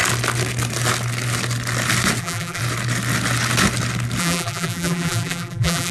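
Plastic wrap crinkling and crackling as hands handle and peel it off a boxed toy, with a couple of sharper crackles about two and three and a half seconds in.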